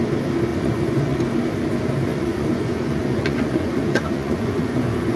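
A steady low hum with a hiss from a wok on a lit stove, with two faint clicks about three and a half and four seconds in.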